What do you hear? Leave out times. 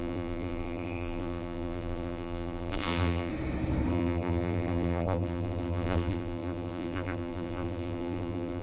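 Kintetsu 1810-series commuter train heard from inside the car.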